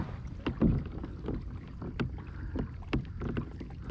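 Irregular light knocks and clicks of gear and hull on a Hobie Compass plastic fishing kayak on the water, with one louder knock just under a second in.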